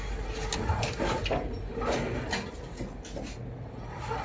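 VAZ-2107 being pushed by hand over rough, muddy gravel: a string of scattered short crunches and knocks from footsteps and the rolling car, over a low rumble.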